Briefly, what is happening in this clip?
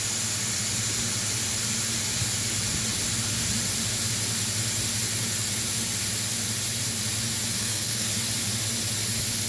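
A pickup truck's engine idling as a low, steady hum.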